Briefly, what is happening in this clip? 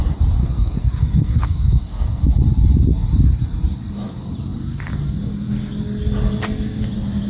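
Electric motor and propeller of an E-flite Night Radian RC glider running under throttle.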